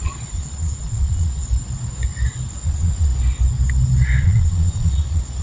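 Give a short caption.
Steady high-pitched drone of an insect chorus, over a low rumble, with a few faint short chirps.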